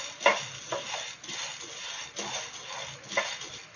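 Wooden spatula stirring dry roasted split chickpeas (phule chane) in a nonstick frying pan. The grains rattle and scrape across the pan in irregular strokes, a few each second or so.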